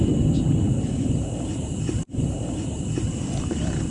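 Low, steady rumbling noise with faint clicks and drips as a gill net is hauled by hand over the side of a small boat. It cuts out for an instant about halfway through.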